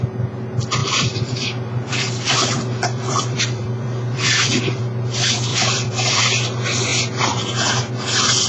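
Hand rubbing over the shiny nylon shell of a padded winter parka: a string of irregular rustling swishes, one or two a second, some louder than others.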